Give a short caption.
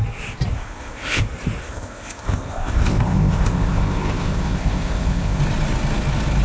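Massey Ferguson 399 tractor's diesel engine running.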